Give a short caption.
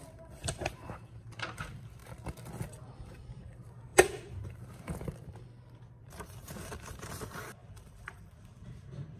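Rustling and crinkling handling noise with scattered clicks and knocks.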